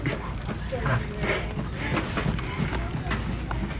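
Shop background: a steady low hum with faint, distant voices and a few light clicks and taps scattered through it.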